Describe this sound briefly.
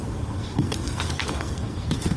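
About a dozen sharp clicks and knocks, unevenly spaced, over quiet background noise.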